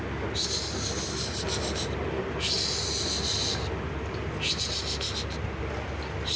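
Cockatiel hissing in four harsh, pulsing bursts of about a second each, a defensive hiss at an approaching hand.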